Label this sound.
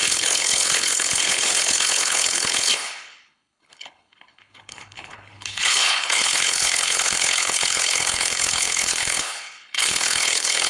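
power tool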